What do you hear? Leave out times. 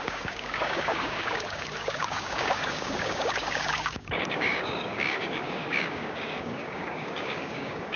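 Water splashing and sloshing.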